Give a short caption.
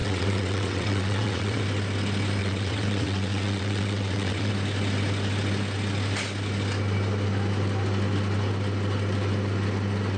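Diesel fuel-injection pump test bench running an inline multi-cylinder injection pump: a loud, steady machine hum and whir.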